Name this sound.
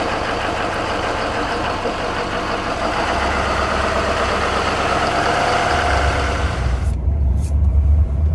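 truck engine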